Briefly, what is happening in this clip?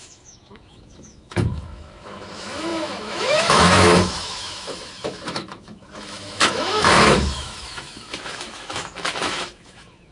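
Corded electric drill run in short bursts into wooden floor planks, the motor's pitch rising and falling with the trigger.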